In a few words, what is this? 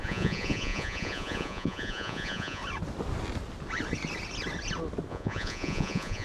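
fishing reel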